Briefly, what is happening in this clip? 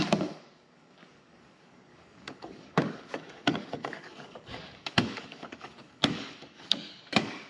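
Plastic push-in clips popping loose one after another as a long plastic trim strip is pried up off the front of a 6th-gen Camaro.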